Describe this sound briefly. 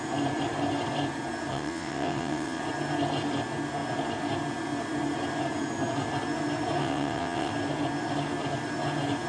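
Countertop blender running steadily at speed, its motor hum and whine constant as it blends fruit into juice.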